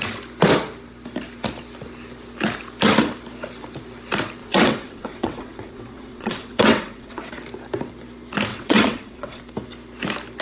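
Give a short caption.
A plastic sports-drink bottle being flipped and landing on a hardwood floor.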